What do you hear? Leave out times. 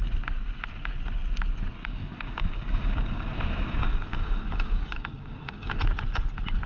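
Downhill mountain bike ridden fast over a dirt and gravel trail: tyres rolling over loose stones and frequent irregular clattering knocks as the bike rattles over rough ground, under steady wind noise on the microphone.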